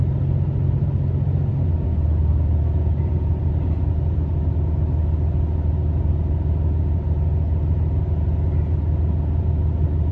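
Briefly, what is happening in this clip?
Tosa Kuroshio Railway 9640 series diesel railcar heard from inside the passenger cabin while running: a steady low drone from its diesel engine, with wheel-on-rail running noise.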